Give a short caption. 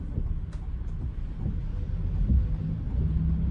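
Low, steady rumble inside a car's cabin as it drives slowly over wet pavement in the rain, with a faint hum.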